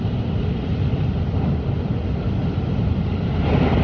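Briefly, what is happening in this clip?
Interior running noise of an N700-series Shinkansen at speed.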